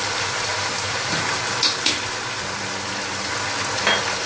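Chicken pieces simmering in a sauce in a nonstick wok, a steady bubbling hiss. Two sharp clicks come about two seconds in and another near the end.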